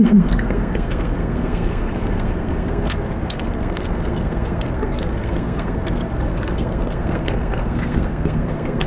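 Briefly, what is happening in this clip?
Two people chewing and biting into deep-fried Chinese takeout and chow mein.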